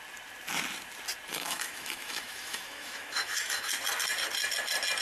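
Kitchen knife sawing through a soft baked cake and scraping on the plate beneath: two short rubs about half a second in, then a quick run of scraping strokes for about two seconds.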